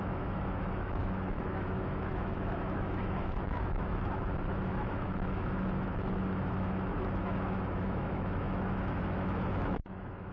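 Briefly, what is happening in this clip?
Loud, steady machinery drone with a low hum, like the inside of an engine room.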